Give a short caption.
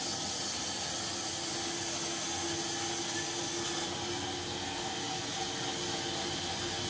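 Large belt-driven sawmill band saw running steadily, its blade cutting lengthwise through a log.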